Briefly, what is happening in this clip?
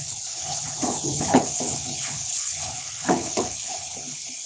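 Stir-fried vegetable noodles sizzling steadily in a kadai over a high gas flame, with a wooden spatula scraping and knocking against the pan now and then as they are tossed. The sizzle means the noodles are still cooking: they are cooked until this sizzling sound dies away.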